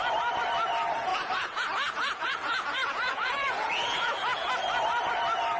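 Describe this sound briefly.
A person laughing hard in a fast, continuous run of laughs.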